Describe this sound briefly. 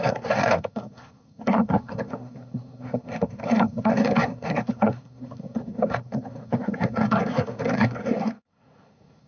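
Hands working a wooden glue-up: thin wooden strips rubbing and shifting against each other, with sharp knocks and clicks as bar clamps are fitted and tightened onto the laminated strips.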